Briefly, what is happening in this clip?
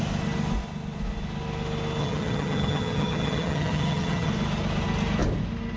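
Freightliner M2 rollback tow truck's diesel engine running, heard from inside the cab while driving, with a steady whine over the engine note.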